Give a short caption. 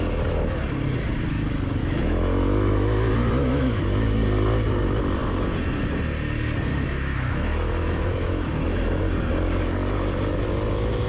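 Kawasaki KLX300's single-cylinder four-stroke engine running under load on a trail ride, its revs rising and falling again and again with throttle and gear changes.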